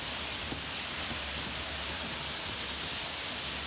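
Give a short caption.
Four steam locomotives working hard at the head of the train, heard from a carriage window.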